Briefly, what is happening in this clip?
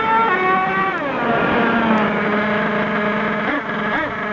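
Small .28 nitro engine of a Thunder Tiger MTA4 S28 RC monster truck running at speed, its whine climbing slowly in pitch.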